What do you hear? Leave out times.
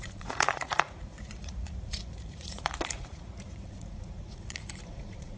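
A craft knife blade scraping and cutting into a crumbly bar of soap: irregular crunching and crackling as flakes and chunks break away.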